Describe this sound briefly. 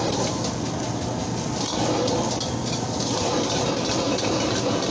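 Fried rice and vegetables sizzling in a wok over a gas burner, with a steel ladle scraping and clinking against the wok as the rice is stirred and tossed.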